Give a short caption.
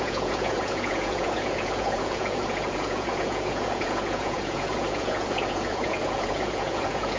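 Steady running and trickling water of the aquarium's water circulation, over a low steady hum.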